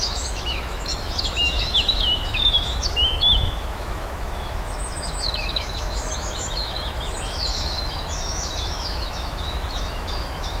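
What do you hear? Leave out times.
Several songbirds singing and chirping in short overlapping phrases, over a steady low rumble.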